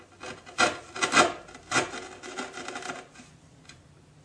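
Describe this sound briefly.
Bench chisel, pushed by hand, paring and levering out the notched waste of a hinge mortise in wood: repeated short scraping and crunching strokes in several runs, with brief pauses between them.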